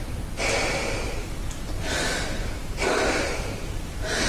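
Audible breathing: about four breaths in and out, each under a second long, demonstrating belly and chest breathing, over a steady low hum.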